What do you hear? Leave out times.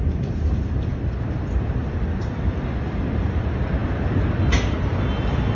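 Low, steady rumble in the aftermath of a huge explosion, as the smoke cloud billows up.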